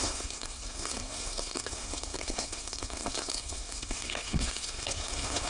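Octopus frying in hot oil in a pan, sizzling steadily and spitting with frequent sharp pops and crackles, with two louder pops in the second half: the gills popping in the oil, which he describes as popping like bombs.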